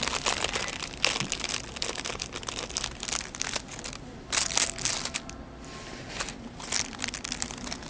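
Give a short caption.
Interior noise of a moving subway car: a steady running rumble with frequent crackling clicks and rattles.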